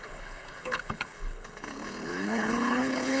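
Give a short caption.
Fantic 50 Scuderia's 50cc two-stroke enduro engine revving up and down again and again under the rider's throttle on a rough trail.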